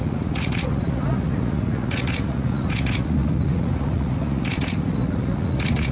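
DSLR camera shutters firing five single shots at uneven intervals, each a sharp double click, over a steady low background rumble.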